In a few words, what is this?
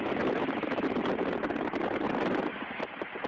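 wind noise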